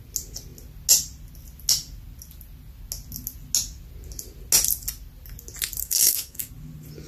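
Small plastic jar of loose glitter being tapped and handled: about a dozen irregular sharp clicks and taps, with a short soft rustle near the end.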